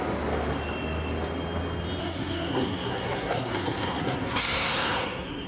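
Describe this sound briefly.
City street traffic with buses and trucks running.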